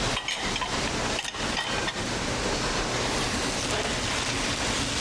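Chicken pieces and chopped onions, celery and carrots sizzling steadily in a black round pot over a gas burner, with a low rumble underneath and a few light clicks in the first two seconds.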